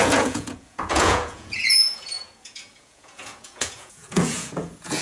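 Wooden pine drawers and a wooden wardrobe door being pulled open and pushed shut in a hurried search for clothes: several quick scraping slides and knocks of wood on wood, with a brief squeak about two seconds in.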